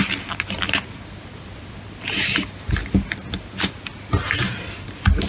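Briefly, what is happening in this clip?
A sheet of 15 cm origami paper being folded corner to corner into a triangle and creased: irregular crisp rustling and crinkling with light scrapes and clicks as fingers press and run along the fold, broken by a couple of short pauses.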